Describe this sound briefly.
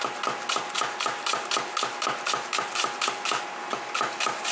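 Kitchen knife rapidly slicing scallions into thin rings on a cutting board.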